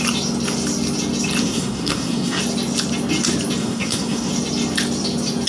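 Wet smacking and sucking clicks of someone eating with her fingers and licking them clean, coming irregularly about every half second, over a steady low background hum.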